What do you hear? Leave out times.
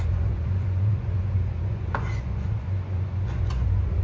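Chef's knife slicing tomato on a wooden cutting board: irregular sharp taps of the blade on the board, over a steady low hum.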